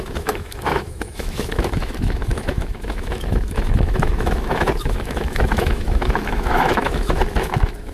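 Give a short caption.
Full-suspension mountain bike riding down a rocky trail: a rapid, irregular clatter of tyres knocking over rocks and roots and the chain and frame rattling, over a steady low rumble.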